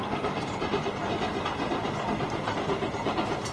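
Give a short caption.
Full-scale steam Thomas the Tank Engine locomotive running with its train.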